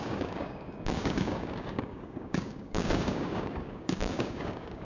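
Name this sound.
fireworks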